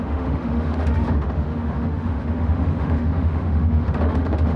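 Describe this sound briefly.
A car driving in the rain: a steady low rumble of road and engine under an even hiss of rain and wet tyres.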